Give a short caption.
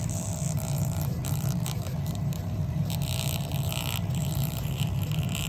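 Portable thermal printer of a Testo 320 combustion analyzer printing a test ticket.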